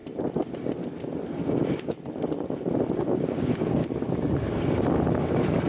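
Skis sliding and scraping over packed snow while being towed up a poma surface lift, a rough hiss that swells and fades, loudest about four and a half seconds in and dropping off sharply soon after, with light rapid ticks throughout.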